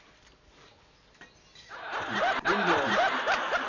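Loud laughter breaking out about halfway in, a rapid run of repeated 'ha-ha' bursts.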